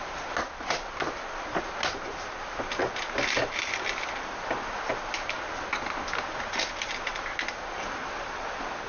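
Irregular clicks and light knocks from hands working the plastic body and controls of a Singer FM 2250 electric sewing machine, over a steady faint hiss; the machine is not stitching.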